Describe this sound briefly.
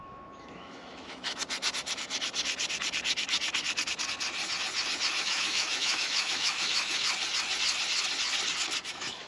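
Sandpaper rubbed by hand over gel coat repair patches on a fibreglass boat hull, in fast, continuous scrubbing strokes, smoothing the filled spots flush.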